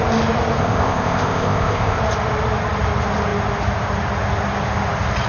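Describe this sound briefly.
Steady background of insects: a constant high-pitched whine over a faint low hum, with a few faint ticks.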